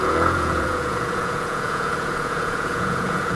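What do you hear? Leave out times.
15 hp outboard motor running steadily as the boat moves under way.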